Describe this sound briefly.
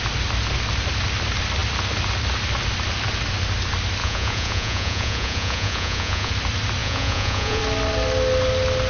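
Heavy rain pouring steadily against windows.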